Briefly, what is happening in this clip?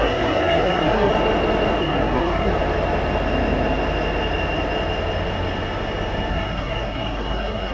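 Freightliner Class 66 diesel locomotive running as it draws away, a steady engine rumble with a thin high whine, fading gradually.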